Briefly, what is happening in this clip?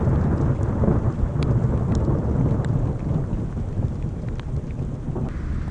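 Thunder rumbling in a long low roll, with steady rain and scattered sharp raindrop ticks.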